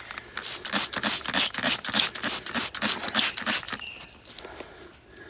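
Hand spray bottle squirted rapidly, spritzing water over a dirty stone blade to rinse it, about three squirts a second; the squirting pauses for a second or two near the end.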